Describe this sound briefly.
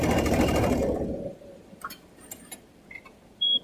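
Multi-needle commercial embroidery machine stitching at speed, a fast, even chatter.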